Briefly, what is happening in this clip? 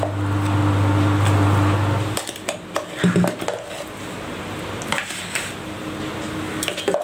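Metal spoon scraping and tapping inside a plastic mixer-grinder jar as thick blended watermelon mix is scooped out, a scatter of separate clicks and scrapes.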